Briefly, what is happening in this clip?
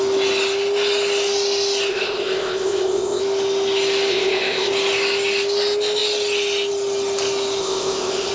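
Shop-Vac wet/dry vacuum running with a steady motor whine, sucking through a 3D-printed nozzle tip drawn along the T-slots of a CNC table. The rush of air swells and fades several times as the tip moves along the slots.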